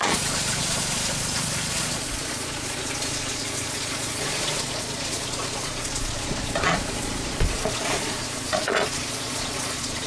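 Fish searing on a flat-top griddle, a steady sizzle over a low hum, with a few sharp knocks of utensils, the loudest about half a second in.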